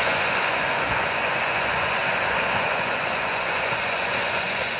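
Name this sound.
firework fountain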